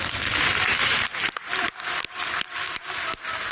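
Hall ambience, then from about halfway in a few spectators clapping, sharp separate claps about three a second.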